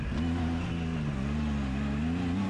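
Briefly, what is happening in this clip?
Turbocharged Yamaha YXZ1000R side-by-side's three-cylinder engine heard from inside the cockpit, pulling under way.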